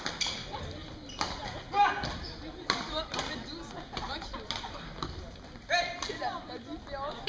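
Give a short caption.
Badminton rally in a reverberant sports hall: sharp racket hits on the shuttlecock and footfalls on the court floor, over indistinct background voices.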